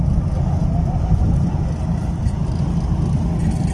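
Diesel engines of Kubota combine harvesters, a DC70 and a DC-68G, running with a steady low rumble.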